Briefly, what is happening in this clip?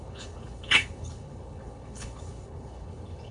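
Close-miked mouth sounds of eating chicken by hand.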